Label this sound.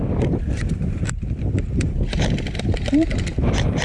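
airsoft gun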